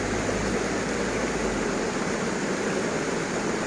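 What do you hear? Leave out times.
Shallow, rocky river rushing and rippling steadily over stones and boulders.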